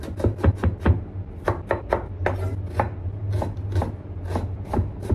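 Chef's knife dicing a red onion on a wooden chopping board: quick, uneven knocks of the blade on the board, about three a second, with a short scrape of the blade about halfway through.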